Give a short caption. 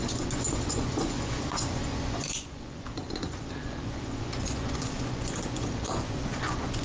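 Light, irregular clicks and taps of a small screwdriver and metal parts as a Kodak Retina IIIS camera's front plate is taken apart by hand. A few sharper clicks stand out.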